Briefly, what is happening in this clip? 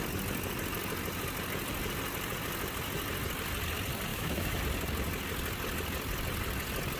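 Seven-cylinder Continental W-670 radial engine of a Waco UPF-7 biplane running at low power on the ground, heard from the open cockpit with the propeller turning.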